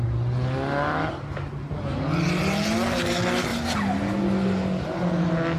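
Drift car engine revving up and down as the car slides through a corner, with tyres squealing loudest about two and a half to three and a half seconds in.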